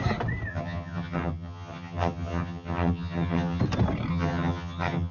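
Irregular knocking and clattering with a low rumble, typical of pigs' trotters on a hard floor as F1 gilts are moved, with a few short high chirps.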